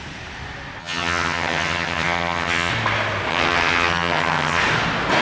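Ice hockey play: from about half a second in, loud scraping noise with repeated knocks and thuds, as of skates, sticks and the puck hitting the ice and boards.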